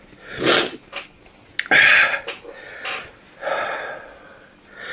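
A man breathing hard in about five sharp, hissing breaths, the loudest about two seconds in: his mouth is burning from the heat of a Trinidad Moruga Scorpion chilli pod.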